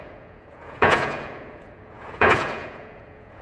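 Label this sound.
pile driver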